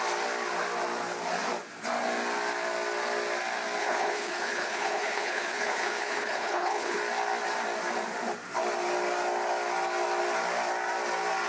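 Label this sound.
pressure washer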